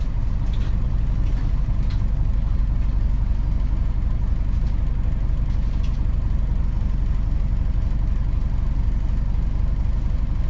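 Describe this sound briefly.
Mitsubishi Fuso Aero Star city bus's diesel engine running with a steady low drone, heard from inside the bus.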